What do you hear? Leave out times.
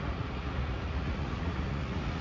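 Steady motor hum with a rushing noise over it.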